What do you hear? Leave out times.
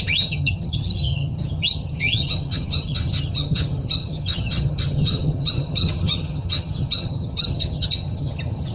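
Small songbirds calling busily: rapid runs of sharp ticking chips mixed with short upward-sweeping whistled notes, going almost without a break.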